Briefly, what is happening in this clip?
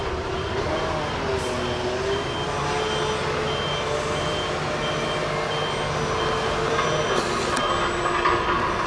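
Volvo hooklift truck's hydraulics whining in gliding tones as the tipped container is lowered, over its running diesel engine.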